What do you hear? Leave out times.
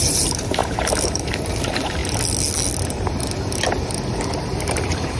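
Small spinning reel being cranked during a lure retrieve: bursts of soft hiss and scattered clicks.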